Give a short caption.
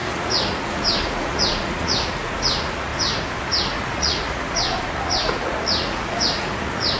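A bird calling.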